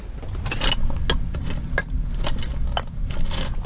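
Empty Bath & Body Works three-wick candle jars, glass with metal lids, clinking and knocking together as they are gathered and set down on a table: several sharp clinks over a low rumble of handling.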